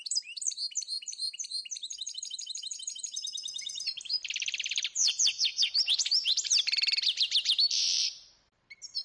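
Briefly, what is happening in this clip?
Canary × goldfinch mule (hybrid finch) singing in long, high, fast twittering phrases full of rapid trills, broken by short pauses.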